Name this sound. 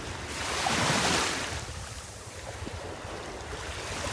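waves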